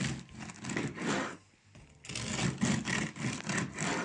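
Serrated bread knife sawing through the crust of a home-baked loaf on a wooden board, in rasping back-and-forth strokes with a short pause about halfway.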